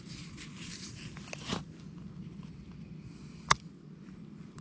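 Pliers working a fishing hook out of a softshell turtle's mouth in a landing net: faint scraping and rustling, with a light click near two seconds in and one sharp click just before four seconds in.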